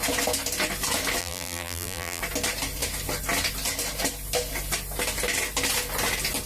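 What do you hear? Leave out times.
Commercial cube ice machine harvesting: ice cubes break loose from the vertical evaporator plate and clatter down into the storage bin as a continuous jumble of clinks, over a steady machine hum.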